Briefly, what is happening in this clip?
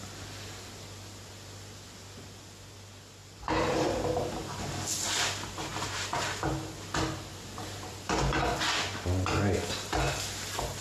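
A spatula scraping and knocking against a nonstick frying pan as slices of French toast are turned, over the sizzle of bread frying in butter.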